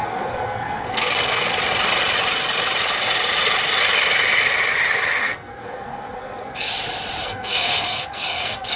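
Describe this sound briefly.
Electric wood lathe motor spinning up with a rising whine that settles into a steady hum.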